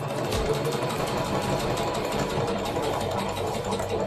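Singer electric sewing machine running steadily at speed, stitching fabric, with its motor hum under the rapid needle strokes.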